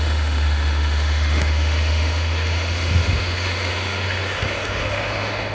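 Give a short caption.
IMT 5136 Turbo tractor's diesel engine working under load as it pulls a disc harrow, growing steadily louder as it comes closer.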